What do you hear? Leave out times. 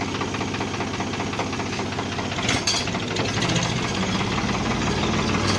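Ford 3055 tractor engine running as gears are changed on its unsynchronised transmission, with the engine speed adjusted for each shift.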